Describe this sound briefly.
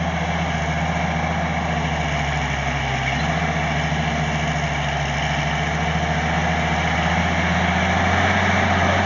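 Crawler bulldozer's diesel engine running steadily as it pushes dirt, its pitch wavering and dipping with the load.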